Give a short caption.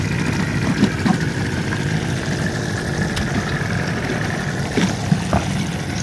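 Pieces of battered fish frying in a pan of oil: a steady sizzle, with a few faint clicks.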